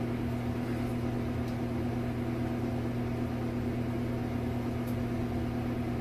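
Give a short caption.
Steady low electrical or mechanical hum, unchanging in level, with a couple of faint light clicks.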